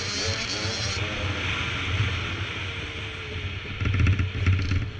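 Dirt bike engine running under way on a dirt trail, its pitch rising and falling with the throttle, over steady wind rush on a helmet-mounted microphone. About four seconds in it gets louder and rougher with rapid pulsing as the engine is revved harder.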